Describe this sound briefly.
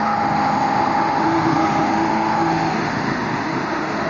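John Deere LA105 riding lawn mower's engine running steadily as the mower drives along towing a load.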